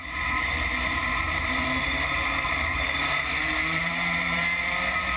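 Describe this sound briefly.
Racing pickup truck's engine heard from inside its cabin at full racing load, its revs rising and falling through the gears and corners.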